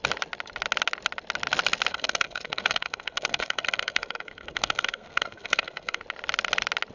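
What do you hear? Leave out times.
Cyclocross bike ridden fast over bumpy grass, heard from a seat-mounted camera: constant rapid rattling and knocking from the bike and camera mount, with tyre and wind noise and a steady high tone underneath.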